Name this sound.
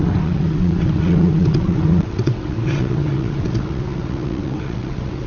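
computer click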